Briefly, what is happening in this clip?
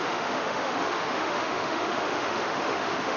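Small mountain waterfall cascading over rock into a pool.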